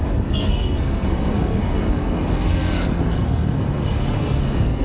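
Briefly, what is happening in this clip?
City road traffic heard from a moving car: a steady low rumble of road and wind noise on the camera microphone.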